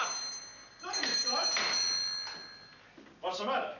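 A doorbell rung twice, its high ringing tones holding on and fading away; nobody answers it.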